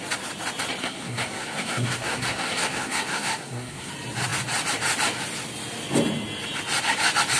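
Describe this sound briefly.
Kitchen knife sawing back and forth through a soft burger bun on a wooden chopping board: faint, quick repeated rasping strokes with short pauses.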